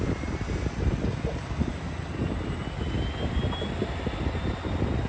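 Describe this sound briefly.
Road traffic crossing the railroad tracks: a transit bus pulling away and cars driving over the crossing make a steady low rumble that eases slightly, with gusts of wind on the microphone.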